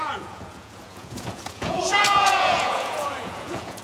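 A few dull thuds of strikes landing in a cage fight, then a loud shouted voice held for about a second from halfway through.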